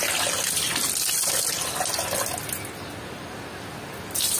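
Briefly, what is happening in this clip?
Water running from an outdoor tap into a bowl as raw lamb pieces are rinsed and rubbed by hand, with splashing. The flow runs in three stretches with short pauses between.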